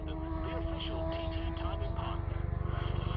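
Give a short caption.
Superstock race motorcycles at full speed, passing one after another.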